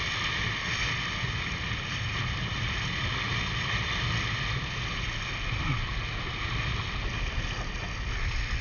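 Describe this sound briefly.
Wind buffeting the camera microphone with a steady low rumble, over water rushing and splashing along the hull of a 470 sailing dinghy under way.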